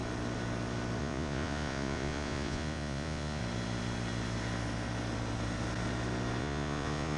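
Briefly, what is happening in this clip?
Paramotor engine and propeller running continuously in flight.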